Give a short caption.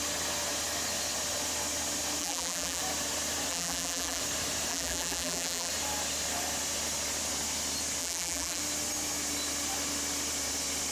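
Fiat-Allis AD20B crawler tractor, fitted with a more powerful replacement Iveco diesel, running under heavy load as it pulls a ripper about a metre deep through tough, rocky soil.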